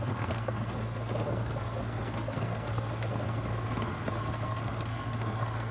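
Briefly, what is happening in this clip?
Tractor engine running steadily under load while its rear box blade drags and scrapes through driveway gravel, with a thin steady whine over the engine note.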